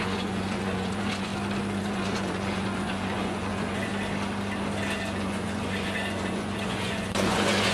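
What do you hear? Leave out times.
Snack packing line machinery running.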